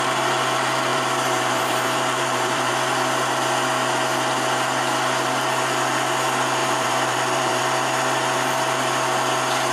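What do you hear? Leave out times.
Steady low electrical hum over an even hiss, unchanging throughout.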